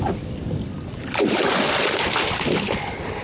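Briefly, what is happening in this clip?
A hooked shark splashing and thrashing in the water beside the boat.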